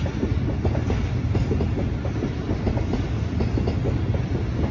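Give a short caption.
Motorcycle riding at road speed: a steady engine and road rumble mixed with wind noise on the microphone.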